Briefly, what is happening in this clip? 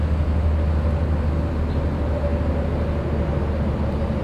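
Steady low rumble of heavy motor traffic that slowly fades over the stretch, with a faint steady hum above it.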